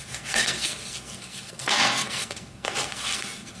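Stiff black card envelope being handled and its flap opened to get at spare shoelaces: short bursts of paper scraping and rustling, the loudest about two seconds in.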